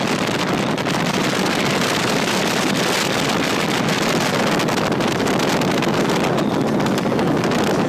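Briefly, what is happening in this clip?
Heavy wind rush on the microphone over motorcycle engine and road noise, riding at speed beside a Harley-Davidson cruiser. It is loud and steady.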